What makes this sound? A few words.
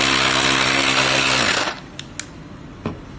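air compressor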